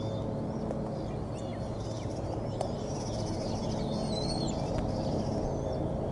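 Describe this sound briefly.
Small songbirds chirping and singing in short, wavering phrases throughout, over a steady low rumble with a faint hum in it.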